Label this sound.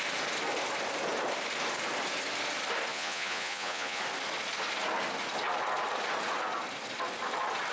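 chain conveyor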